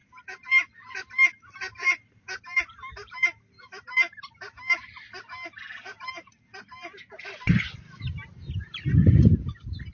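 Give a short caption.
Farm poultry calling: short calls repeated rapidly throughout, with a few louder calls.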